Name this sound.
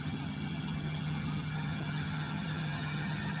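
combine harvester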